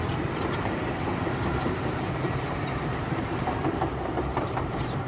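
Caterpillar D9T crawler bulldozer working, its diesel engine running steadily, with frequent short sharp clanks over the top.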